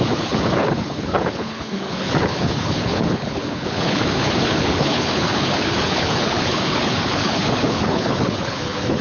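Iguazú Falls: a steady, loud rush of a huge volume of water plunging and crashing into the gorge, with wind buffeting the microphone.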